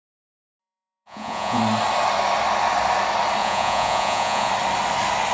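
Hair dryer blowing air, coming in about half a second in and then running steadily.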